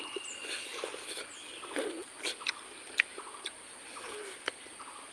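Close-miked mouth sounds of someone eating rice and curry by hand: soft chewing with scattered sharp smacks and clicks.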